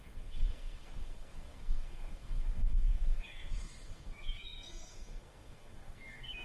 Philadelphia suburb bird songs
Recorded outside of Philadelphia, PA, USA, in May 2020.
birdsong, bird, spring, nature, birds, ambient, field-recording, forest